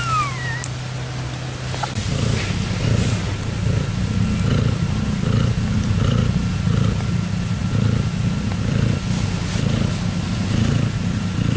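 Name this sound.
cat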